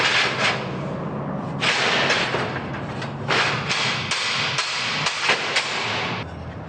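Slotted steel plates of a fabrication table being worked into each other's slots: metal scraping and sliding, then a string of sharp metal knocks in the second half.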